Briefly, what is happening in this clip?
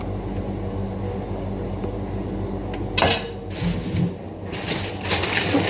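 Kitchen knife and dishes clattering on a wooden cutting board.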